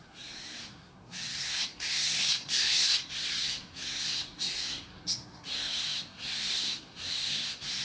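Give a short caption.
Birds calling noisily.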